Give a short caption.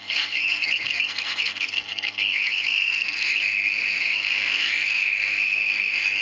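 Hot air rework gun blowing a steady, high hissing whistle onto a phone circuit board to melt the solder holding the SIM card reader.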